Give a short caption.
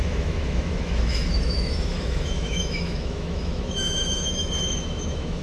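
Kotoden 1200-series electric train heard from inside the front car: a steady low rumble and hum.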